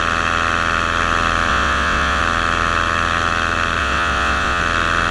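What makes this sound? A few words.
aircraft motor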